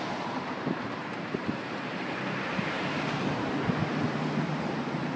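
Steady rush of wind blowing over the microphone of a camera moving along at running pace, with a few faint knocks from the camera's handling.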